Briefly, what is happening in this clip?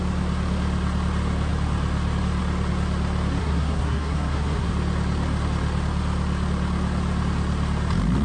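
Truck's diesel engine idling steadily.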